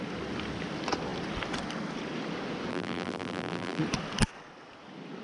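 Mountain stream rushing steadily over rocks, with a few sharp clicks, the loudest about four seconds in; the rushing dips for a moment right after it, then returns.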